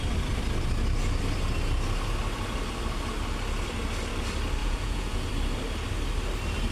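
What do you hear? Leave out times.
Bus engine running with a steady low rumble, heard from inside the cab as the bus drives slowly along a rough road.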